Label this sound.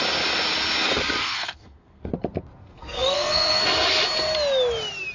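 power drill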